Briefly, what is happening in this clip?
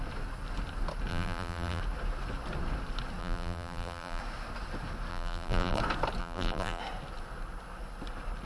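Toyota Tundra driving slowly on a gravel dirt track, heard from inside the cab: steady tyre and road noise over a low engine hum.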